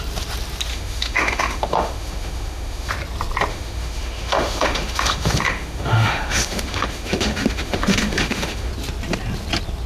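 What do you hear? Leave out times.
Irregular metallic clicks and clinks of a hand tool on the valve cover bolts of a BMW N62 V8, over a steady low hum.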